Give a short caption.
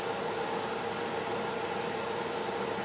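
Steady mechanical hum over a constant hiss.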